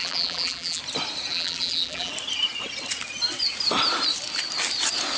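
Bare feet stepping and shuffling on rock and rustling through grass and scrub while climbing down a slope, with one louder thump about three and a half seconds in. Behind it, a steady high-pitched chirping repeats several times a second.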